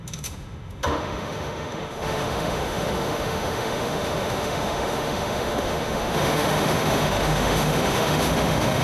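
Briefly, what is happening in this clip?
A metal lathe runs while a carbide tool turns a tough SKD61 tool-steel shaft under flowing liquid coolant, giving a steady cutting and spraying noise that swells and drops between passes.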